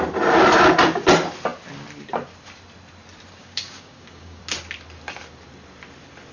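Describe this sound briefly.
A wooden snap mousetrap being handled and set on a table: scattered light clicks and taps of its wire bar and catch.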